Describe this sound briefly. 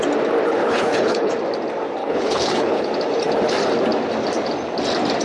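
Streetcar running on rail: a steady rolling noise with scattered sharp clicks and knocks from the wheels and track.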